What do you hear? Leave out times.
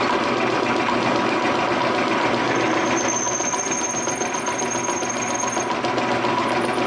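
Metal lathe running with a steady mechanical clatter and fast, even ticking, while a twist drill in the tailstock bores into a pulley blank.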